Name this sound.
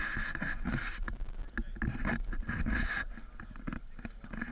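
water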